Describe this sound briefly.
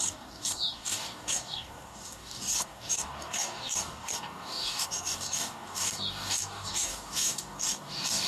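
A knife skinning a bull's head: irregular short scrapes and ticks as the blade cuts and peels the hide from the flesh, with a few sharper knocks.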